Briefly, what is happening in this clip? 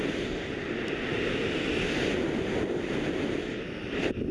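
Wind rushing over the camera microphone under an open parachute: a steady low buffeting.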